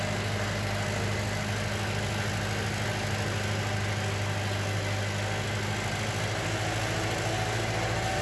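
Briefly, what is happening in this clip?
Vintage tractor engine running steadily under way, heard from the driver's seat, a loud, even low-pitched drone.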